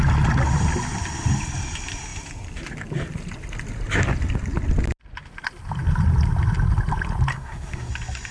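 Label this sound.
scuba bubbles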